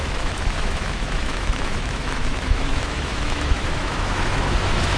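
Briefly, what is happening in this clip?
Street traffic on wet road: a steady hiss with a low rumble, and two cars passing with tyres hissing on the wet asphalt.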